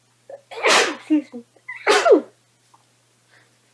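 A woman sneezing twice, about a second apart.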